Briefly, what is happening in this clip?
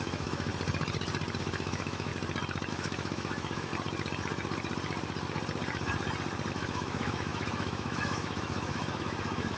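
Diesel-powered mobile corn sheller running steadily, its engine humming under the dense rattle of cobs being shelled in the drum.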